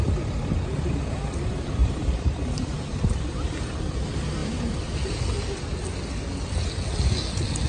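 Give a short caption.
Wind buffeting the microphone outdoors: an uneven, gusty low rumble with no steady tone.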